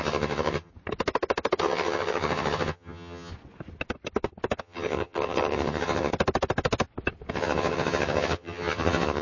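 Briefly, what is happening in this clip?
Hammer striking the steel socket of a bill hook where it fits onto its oak handle.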